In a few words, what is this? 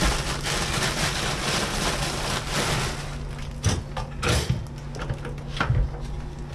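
plastic packaging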